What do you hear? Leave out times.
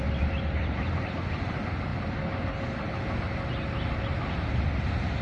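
Wind buffeting the microphone: a steady, gusting low rumble and rush.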